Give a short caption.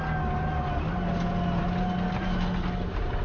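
2004 JCB Fastrac 3220 tractor running under way, heard inside the cab: a steady engine drone with a wavering whine over it and frequent rattles and clicks.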